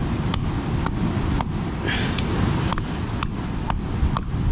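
A lava rock striking a dehusked brown coconut, about nine sharp knocks at roughly two a second with a short pause near the middle, breaking into the shell to get at the coconut water.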